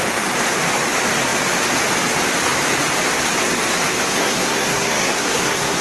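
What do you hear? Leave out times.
Fast, turbulent water rushing along a narrow concrete irrigation channel, a loud steady rush.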